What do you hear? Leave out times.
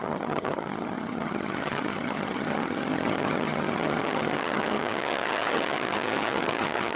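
Onboard sound of a 125 cc four-stroke prototype racing motorcycle's engine running hard at speed, with wind rushing over the microphone.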